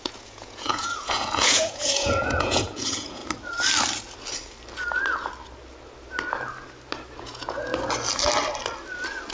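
Dry grass and weeds being pulled up and soil scraped by hand: irregular crackling, tearing and crunching of dry stalks with sharp snaps. Short high whistled notes recur every second or so.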